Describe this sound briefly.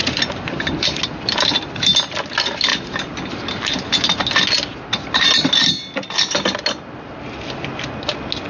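Steel chains and hooks clinking and rattling as they are handled and unhooked from an engine support bar.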